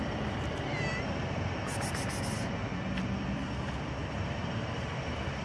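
A kitten gives one short, high meow about half a second in, over a steady background rush, with a brief rustle a little later.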